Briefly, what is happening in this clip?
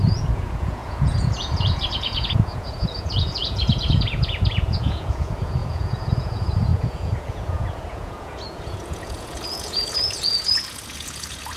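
Songbirds singing, with repeated short trilled and chirping phrases throughout.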